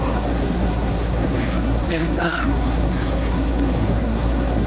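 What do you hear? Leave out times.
A fishing boat's engines running steadily underway: a constant low drone with a steady hum, unchanging throughout.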